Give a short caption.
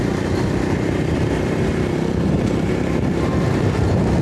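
Motorcycle engine running steadily as the bike is ridden along at an even speed.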